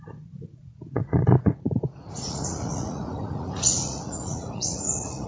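Forest ambience: a steady rustling hiss with repeated short, high chirping calls every half second to a second, starting about one and a half seconds in. A few brief knocks come just before the chirps begin.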